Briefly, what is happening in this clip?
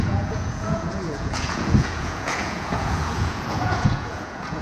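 Ice hockey rink ambience in a large echoing arena: scattered distant shouts and calls from players and onlookers, with occasional sharp knocks.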